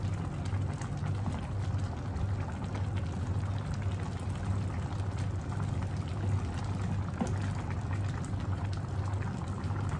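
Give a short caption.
Crabs and prawns in coconut-cream sauce simmering in a pan on a gas stove, bubbling steadily.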